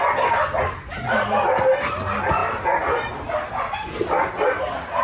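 Husky–Alaskan malamute puppy whimpering and yipping in short, irregular calls.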